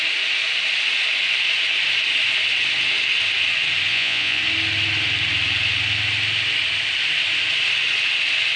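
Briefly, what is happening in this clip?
Tomatoes, onions and dried red chillies frying in an aluminium pan with a steady sizzle.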